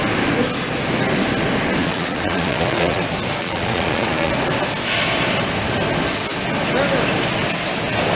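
Beer bottling line running: the triblock rinser-filler-capper and bottle conveyors make a steady, dense mechanical clatter and hiss, with a few brief high squeaks.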